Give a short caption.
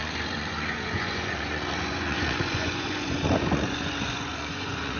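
Propeller engine of a light single-engine aircraft flying past low.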